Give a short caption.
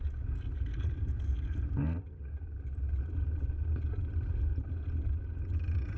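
Loud, steady low rumble of wind buffeting a bicycle-mounted action camera's microphone as the bike rolls along, mixed with tyre noise over cracked asphalt.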